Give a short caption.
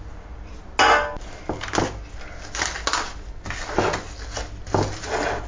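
Plastic cling film being handled.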